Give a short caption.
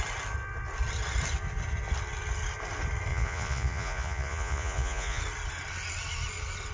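Steady whine of small electric motors with several high tones, over a continuous low rumble.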